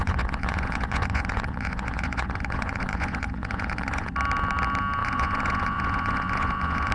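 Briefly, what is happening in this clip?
Steady rumble of a bicycle rolling over a brick-paved bike path, heard through a bike-mounted action camera, with road traffic running alongside.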